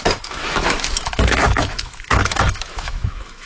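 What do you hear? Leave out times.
Ice-climbing hardware clinking and knocking in irregular clusters of sharp strikes, with metal jangling.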